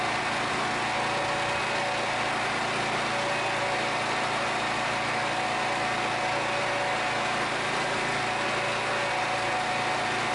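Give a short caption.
Harbor Freight Predator 8750-watt inverter generator running at a steady speed.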